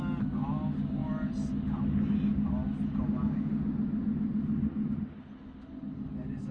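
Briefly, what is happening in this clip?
Car driving along a road, heard from inside the cabin.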